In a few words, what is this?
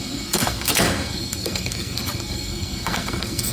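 endoscope connector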